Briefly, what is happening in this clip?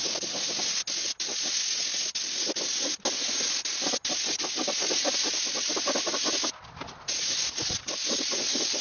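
Small compressed-air spray gun spraying primer.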